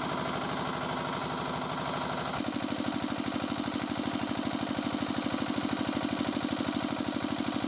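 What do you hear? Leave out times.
Petter AVA1 single-cylinder diesel engine running steadily, belt-driving a Dale Panther 3 kW generator.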